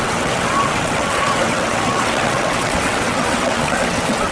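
Steady rushing noise like running water, with a few faint, short, wavering high squeaks in the first second or so.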